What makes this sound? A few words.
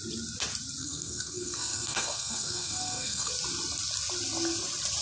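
frying oil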